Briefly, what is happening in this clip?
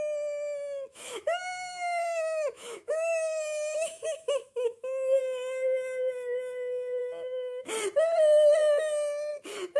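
A grown man crying like a baby, his voice pitched up high.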